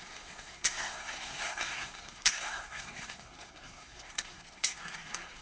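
A flat spatula stirring green chillies in a thick curd masala in a metal kadai, knocking and scraping against the pan about five times over a steady low sizzle as the masala cooks down.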